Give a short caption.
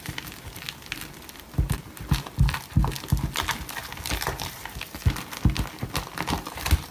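Fluffy pink slime being stirred and folded in a bowl with a utensil: many small, irregular sticky clicks and pops.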